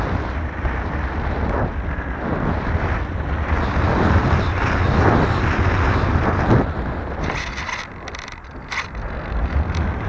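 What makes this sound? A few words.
wind noise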